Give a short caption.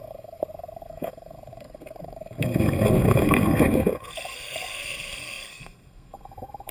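Underwater sound picked up by a camera in shallow water: scattered faint clicks and ticks.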